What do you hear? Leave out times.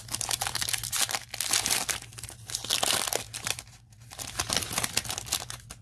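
A Yu-Gi-Oh booster pack's foil wrapper being torn open and crinkled by hand.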